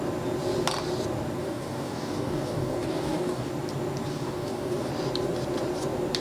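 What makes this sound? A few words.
playing cards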